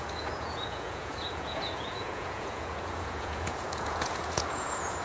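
Outdoor garden ambience: a steady low rumble under faint, short high bird chirps that come now and then, with a few light clicks about four and a half seconds in.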